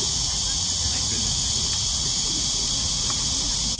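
Steady high-pitched insect chorus, a continuous shrill drone, over a low rumble.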